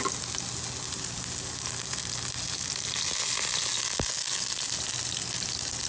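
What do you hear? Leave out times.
Lion's mane mushroom slices frying in hot oil in a nonstick pan.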